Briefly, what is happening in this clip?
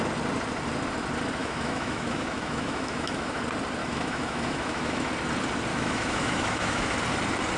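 Pickup truck engine idling steadily after sitting unused for a long while.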